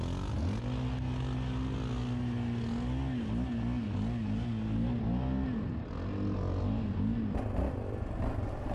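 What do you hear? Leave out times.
Yamaha Raptor 700R's single-cylinder engine, fitted with an aftermarket Monster exhaust, revving up and down again and again as the quad is ridden through mud.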